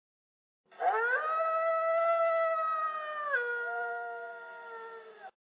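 A wolf howl: one long call that rises at the start, holds steady, drops in pitch about two-thirds of the way through and cuts off suddenly. It follows about a second of silence.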